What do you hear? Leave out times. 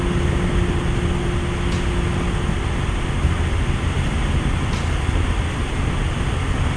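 Steady, loud engine and rotor noise heard inside a helicopter cabin in flight.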